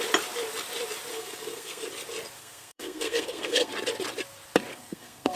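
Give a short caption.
Metal spatula stirring and scraping a sizzling seasoning mixture in a metal wok, over a steady frying hiss.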